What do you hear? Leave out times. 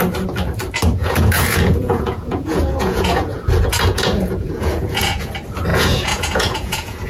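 Handling noise from a floor-to-ceiling tension-rod cat scratching pole being adjusted and tightened against the ceiling: scattered small clicks, knocks and rustles.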